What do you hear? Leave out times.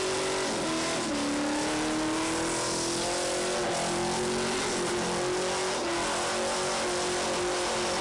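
Holden Commodore SV8's V8 engine held at high revs through a burnout, very loud.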